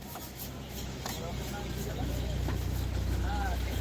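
A motor vehicle's engine running close by, its low rumble swelling louder in the second half, with a few sharp chops of a butcher's knife striking a wooden log chopping block.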